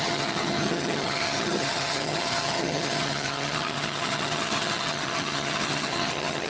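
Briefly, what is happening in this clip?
Pressure washer running, its motor and pump humming steadily under the hiss of the water spray.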